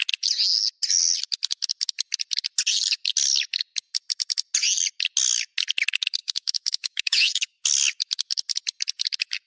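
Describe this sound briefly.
Swiftlet calling track ('suara panggil') of edible-nest swiftlet chirps and twitters, played to lure swiftlets into a nest house. It is a dense, fast stream of short, high-pitched chirps, chopped into rapid pulses, with no low sound at all under it.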